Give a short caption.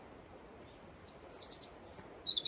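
Wild birds chirping and singing in several separate bursts of quick high notes, over a faint steady background hiss.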